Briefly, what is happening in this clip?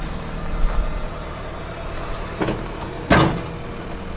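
New Holland C227 compact track loader's diesel engine running as the machine is driven about on its rubber tracks, getting louder in two stretches while it travels.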